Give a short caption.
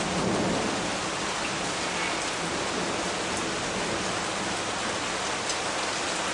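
Steady rain falling.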